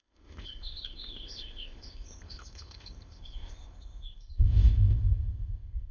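Songbirds chirping and singing over a low rumble. About four and a half seconds in, a sudden loud rush of sound with a deep boom sets in and fades over about a second and a half.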